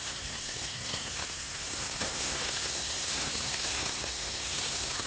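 Raw ground-chuck burger patties and buns sizzling steadily on a preheated griddle, with a few faint ticks.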